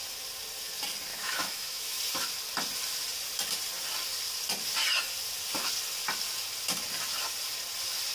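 Metal spatula scraping and clinking against a pan as dried Bombay duck is stirred into an onion-tomato masala, with irregular strokes every half second or so. Under it the masala sizzles steadily as it fries.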